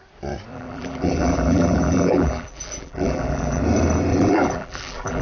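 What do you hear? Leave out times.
Chocolate Labrador growling and grumbling in long stretches, with several sharp louder barks among them.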